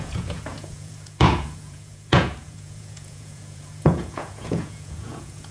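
Glass bowl knocking against a hard surface as it is handled: two sharp, loud knocks about a second apart, then three lighter knocks in quick succession about four seconds in.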